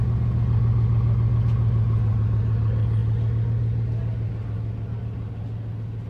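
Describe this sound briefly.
Bugatti Veyron's 8.0-litre quad-turbocharged W16 engine starting up.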